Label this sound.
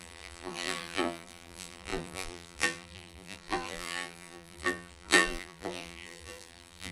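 spatula stirring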